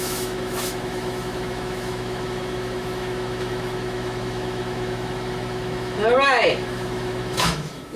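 A 900-watt microwave oven running on high: a steady hum with a few held tones, which stops with a click at the very end.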